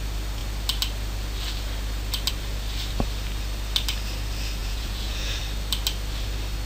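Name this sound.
mouse click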